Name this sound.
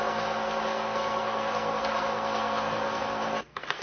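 air compressor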